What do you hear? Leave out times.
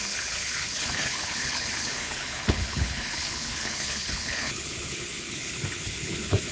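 Water running steadily from a tap, with occasional light knocks.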